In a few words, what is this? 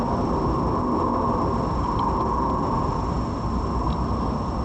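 fox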